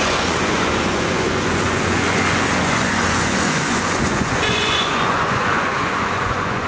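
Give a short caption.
Road traffic noise: the engines of cars, motorcycles, scooters and a lorry passing close by, with short horn toots.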